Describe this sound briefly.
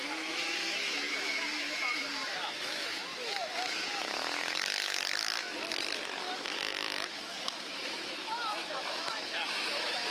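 Several racing quad (ATV) engines revving, their pitch repeatedly rising and falling as the quads accelerate through the bends, with several engines overlapping.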